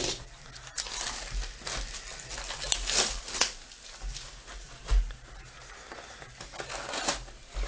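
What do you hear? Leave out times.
Plastic shrink wrap being torn and crinkled off a sealed cardboard trading-card hobby box, with a series of sharp crackles and the box knocking as it is handled.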